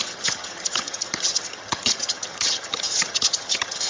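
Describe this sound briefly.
Players' footsteps and a basketball bouncing on a court.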